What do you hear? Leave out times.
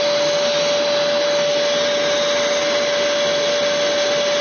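Shop-vac running steadily with a constant whine over its rushing air noise.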